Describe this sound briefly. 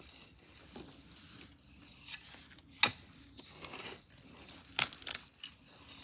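Close-range rustling and crunching from handling right beside the microphone, broken by about five sharp clicks.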